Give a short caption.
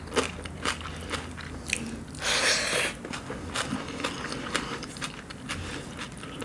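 Close-miked chewing and mouth sounds of someone eating rice and peas by hand, with many small wet clicks and three louder crunchy bursts spread through. Fingers gather food on a steel plate between bites.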